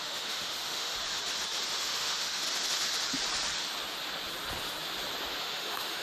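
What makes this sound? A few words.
waterfall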